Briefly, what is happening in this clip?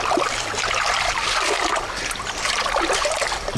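Water splashing and trickling in many small, irregular splashes, with sharp drips and clicks scattered throughout.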